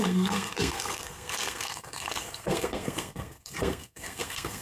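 Thin plastic shopping bag rustling and crinkling as a cat pokes about in it, with a couple of sharper knocks around the middle.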